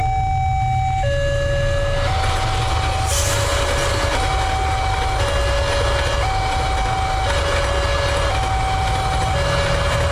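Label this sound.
crossing siren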